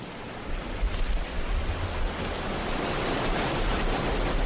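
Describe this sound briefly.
Ocean surf breaking on a sandy beach.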